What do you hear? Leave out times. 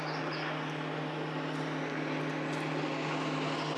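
A motorboat's engine running on the river, a steady drone that grows gradually louder as the boat approaches at speed.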